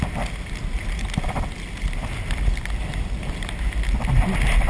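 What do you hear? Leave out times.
Wind buffeting the microphone with a heavy rumble, over the wet hiss of an Azub recumbent trike's tyres rolling through slush, with scattered small clicks.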